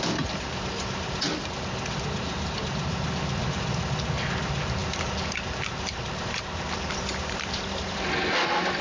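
Engine of a small four-wheel-drive utility vehicle idling steadily, with a few sharp clicks and knocks from the cab as the driver climbs in and settles. Near the end, women's voices shout.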